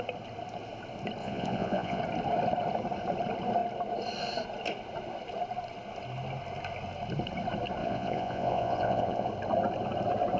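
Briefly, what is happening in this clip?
Underwater sound recorded through a camera housing: a scuba diver breathing on a regulator.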